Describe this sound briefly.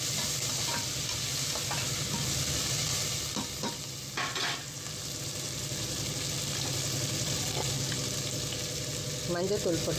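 Onion, garlic and tomato pieces sizzling in hot oil in an aluminium pressure cooker, with a steel slotted ladle scraping and clinking against the pan now and then as they are stirred.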